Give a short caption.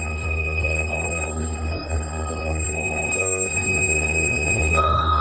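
Dental panoramic X-ray machine scanning: a steady high-pitched warning tone sounds during the exposure over a low hum from the rotating arm.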